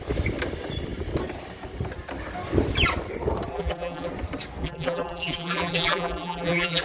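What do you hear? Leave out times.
Scattered knocks and clatter of work on a wooden roof frame, over the rumble of wind on the microphone.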